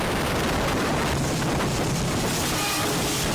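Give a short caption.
Wind buffeting the microphone, held out of the open window of the moving Lodaya passenger train, over the train's steady running rumble. Loud and unbroken throughout.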